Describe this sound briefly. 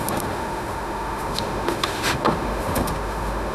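Fresh tomatoes being handled, pulled off the vine and put into a plastic basin, giving a handful of sharp clicks and knocks at uneven intervals over a faint steady background.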